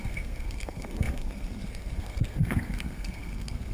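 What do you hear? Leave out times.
Muffled underwater water noise heard through an action camera's waterproof housing: a steady low rumble of moving water with scattered small ticks.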